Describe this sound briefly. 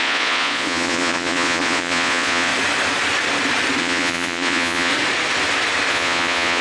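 An OO gauge model train, a Bachmann Class 46 locomotive hauling model parcels vans, running along the track: a steady rolling rush of wheels on rail with a low motor hum.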